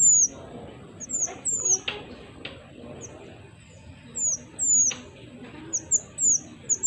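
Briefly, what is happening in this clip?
Small minivet (mantenan mini) singing: thin, high, down-slurred notes given in quick runs of two to four, repeated over and over.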